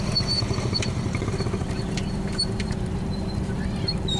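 Motorboat engine running steadily, a low even drone with a thin high whine over it and a few light clicks.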